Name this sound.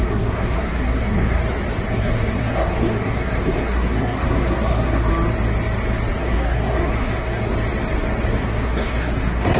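electric train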